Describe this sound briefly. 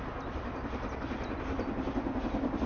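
LMS Princess Coronation Class steam locomotive Duchess of Sutherland, a four-cylinder Pacific, approaching under steam. Its exhaust beats come quickly and grow steadily louder as it nears.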